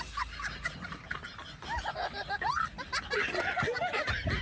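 A few people giggling and laughing in short bursts, mixed with bits of chatter.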